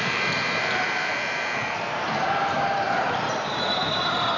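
A basketball being dribbled on a hardwood gym court during a game.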